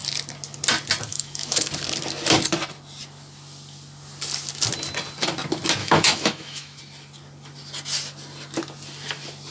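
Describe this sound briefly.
Protective plastic film on a sandwich toaster's grill plates crinkling and rustling as it is handled.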